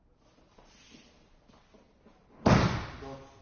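A person thrown in an aikido elbow throw (hiji ate nage) landing in a breakfall on the tatami mats: one sudden loud slap and thud about two and a half seconds in, dying away over about a second. Faint rustling of the uniforms comes before it.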